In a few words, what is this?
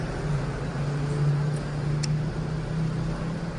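lovebird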